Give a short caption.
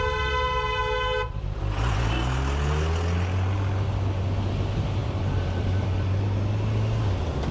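Kawasaki Z1000SX inline-four engine running at low speed, its pitch rising and falling as the bike speeds up, slows and changes gear. Vehicle horns honk over it.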